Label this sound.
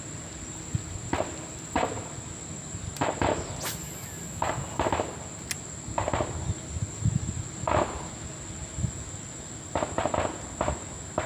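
fishing lure retrieve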